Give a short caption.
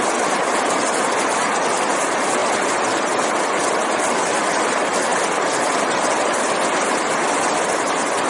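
Mountain stream rushing over boulders: a steady, even rush of water with no breaks.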